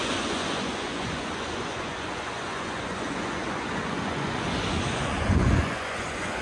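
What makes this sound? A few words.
surf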